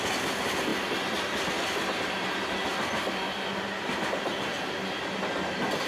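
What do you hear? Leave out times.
Freight cars rolling past at a steady speed: tank cars, covered hoppers and gondolas giving a continuous noise of steel wheels on rail with the clickety-clack of wheels over rail joints.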